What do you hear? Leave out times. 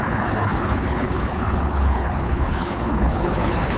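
Road traffic passing on the street: a steady rumble and tyre noise that grows a little louder through the stretch.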